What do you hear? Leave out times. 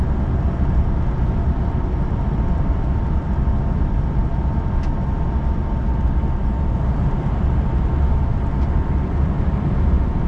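Car driving on a rainy road: a steady low rumble of road and engine noise, with a faint steady high whine running through it.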